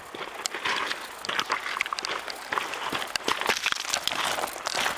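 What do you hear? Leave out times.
Footsteps crunching over riverbank gravel and stones, with irregular clicks and scrapes of shifting pebbles.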